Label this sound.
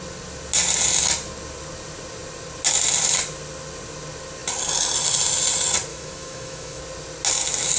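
hiss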